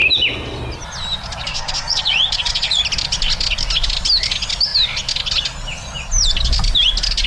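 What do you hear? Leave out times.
Songbirds chirping and singing, a dense run of quick high chirps and trills with several birds overlapping, pausing now and then.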